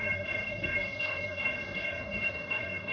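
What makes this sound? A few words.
locomotive bell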